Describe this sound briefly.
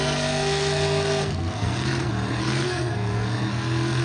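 Monster truck engine revving hard several times, the pitch climbing and holding high, dropping briefly and climbing again.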